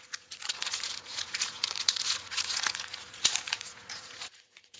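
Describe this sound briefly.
Individually wrapped string-cheese sticks being torn out of their thin plastic wrappers.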